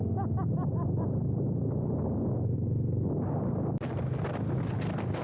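Motorcycle engine running at riding speed, picked up by a helmet-mounted camera, with wind noise on the microphone. About three and a half seconds in, the wind turns into a much louder rushing hiss.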